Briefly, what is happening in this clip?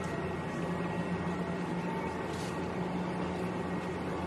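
Steady low mechanical hum of running machinery, unbroken throughout.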